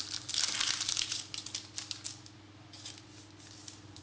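Trading cards being handled and shuffled in the hand: faint rustling and light clicks of card stock sliding against card stock, busiest in the first second and a half and sparser after.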